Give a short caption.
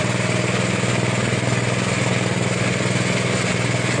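Motor-driven fish meat grinder running steadily under load, a constant low hum, as fish is pushed through its mincing screw and die.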